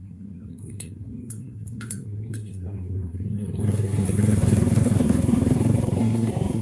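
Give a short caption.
A motor vehicle's engine running close by over a steady low rumble.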